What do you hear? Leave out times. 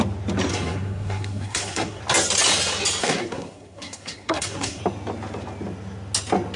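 White wire shelving and scrap metal rattling and clanking as they are shoved into a loaded pickup bed, in repeated short bursts.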